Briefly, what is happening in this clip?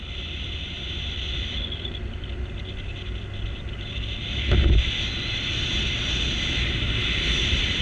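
Motorcycle running along a mountain road, heard from an on-board camera.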